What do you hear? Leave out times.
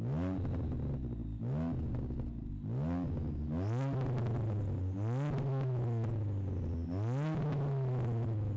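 Ford Fiesta ST Mk7's turbocharged 1.6 EcoBoost four-cylinder revved again and again through its side-exit exhaust, with sharp pops and crackles on each lift-off. Later the engine note sweeps up and down as the car drives past.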